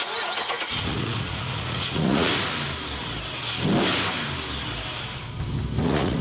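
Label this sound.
car engine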